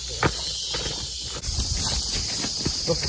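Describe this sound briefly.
Footsteps crunching through dry leaf litter.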